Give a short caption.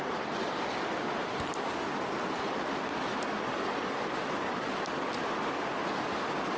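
Steady rush of river water running over shallow rocky rapids, with a few faint ticks.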